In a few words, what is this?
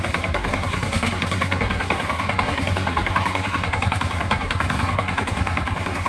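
motorcycle engine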